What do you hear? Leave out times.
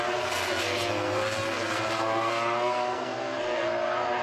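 MotoGP racing motorcycles' engines revving hard as they accelerate through the gears, the pitch climbing and dropping back with each upshift, over and over.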